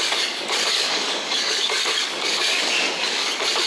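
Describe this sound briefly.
Loaded container wagons of a freight train rolling past close by, wheels clattering over rail joints in a rapid run of clicks.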